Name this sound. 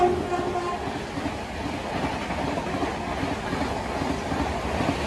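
train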